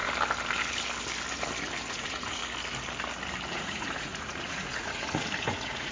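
Battered chicken deep-frying in a pot of hot oil: a steady sizzle full of fine crackles.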